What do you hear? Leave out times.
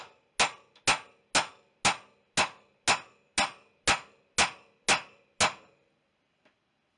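Hammer striking a steel socket used as a drift to drive a sealed wheel bearing into a BSA B31 front wheel hub.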